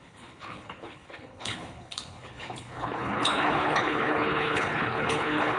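Soft clicks and taps of eating by hand from a plate. About two and a half seconds in, an electric drill in the flat upstairs starts up and runs steadily.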